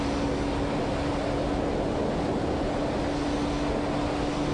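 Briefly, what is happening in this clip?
TVS Apache RR 310's single-cylinder engine running steadily at highway cruising speed, with wind noise over the microphone. The engine note holds an even pitch with no gear changes.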